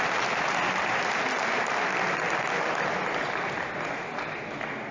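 Crowd applauding, the clapping dying away over the last two seconds.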